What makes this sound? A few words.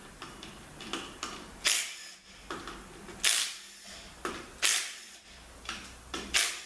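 ratchet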